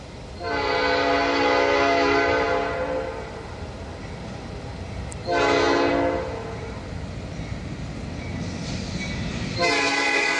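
Freight locomotive's multi-chime air horn sounding for a grade crossing: a long blast, a short one, then another long one that is still sounding at the end, over the rumble of the approaching train. This is the tail of the standard long-long-short-long crossing signal.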